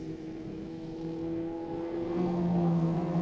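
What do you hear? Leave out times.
Formula Ford 1600 race cars' engines running at racing speed.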